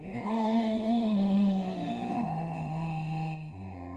Zombie scream
For when a zombie is in pain or dies or even when it is giving you a warning
Multiuse, You, Why, Tags, Still